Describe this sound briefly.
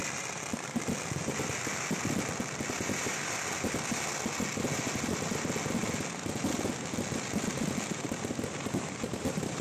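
Kerala temple-festival fireworks (vedikettu) firing in a dense, unbroken barrage: rapid, overlapping bangs and crackles with no pause.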